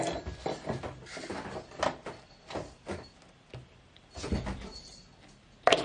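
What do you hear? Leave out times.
Metal clunks and scrapes as the hub motor's side cover is handled and seated.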